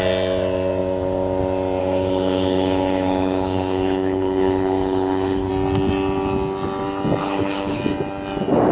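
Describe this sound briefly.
Engine and propeller of a one-third-scale Waco YMF-5 radio-controlled biplane in flight.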